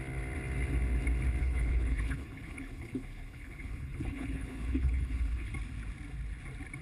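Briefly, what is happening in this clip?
An engine running under a heavy, uneven low rumble.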